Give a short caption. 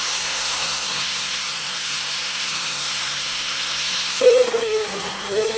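Electric power tool running with a steady hum.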